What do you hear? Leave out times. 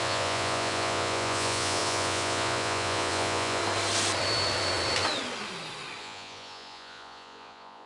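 Electrolux 850E canister vacuum cleaner switched on, its motor spinning up with a rising whine to a steady run with a loud rush of air.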